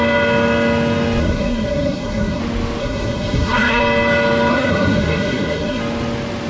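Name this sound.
church bell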